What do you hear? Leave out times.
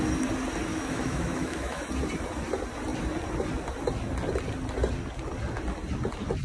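Low rumble and handling noise from a hand-held phone microphone carried while walking, with faint soft ticks that could be steps.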